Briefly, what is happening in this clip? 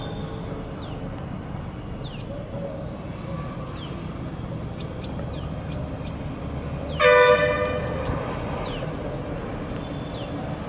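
Birds chirping over a steady background hum, with many short, high, falling chirps.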